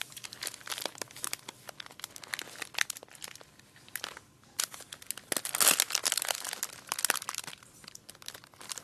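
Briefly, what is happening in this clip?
Plastic bags of Purina Cat Chow dry cat food crinkling and rustling as fingers press, pat and handle them on a store shelf.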